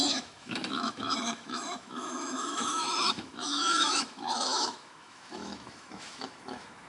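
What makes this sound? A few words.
wild boar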